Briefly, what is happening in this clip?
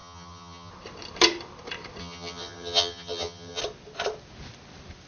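Hand tools at work on a diesel engine block: scattered metallic clicks and clinks of bolts, fittings and a wrench, with short rustles of handling.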